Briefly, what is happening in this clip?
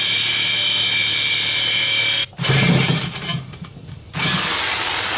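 Chicago Electric jigsaw cutting through the steel top of a 20-pound propane tank, sawing out the tongues of a tongue drum, with a high metallic screech from the blade.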